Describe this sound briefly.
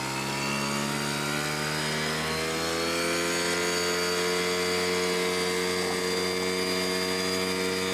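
Yamaha 3 hp single-cylinder two-stroke outboard running under way, pushing a loaded inflatable boat.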